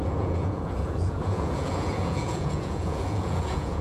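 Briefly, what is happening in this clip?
Tram running along its track: a steady rumble of steel wheels on the rails.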